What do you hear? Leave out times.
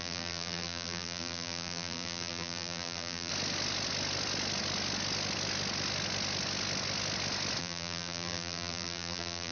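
A 1917 Clerget 9B nine-cylinder rotary aircraft engine running steadily with its propeller turning, loud and unbroken throughout.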